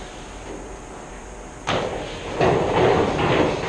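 Vertically sliding chalkboard panel being pushed up in its track: a sudden knock about two seconds in, then about a second of rumbling as the panel slides.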